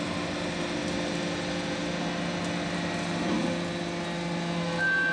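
Hydraulic briquetting press for aluminum chips running: a steady machine hum from its hydraulic power unit, with a higher whine joining about four and a half seconds in.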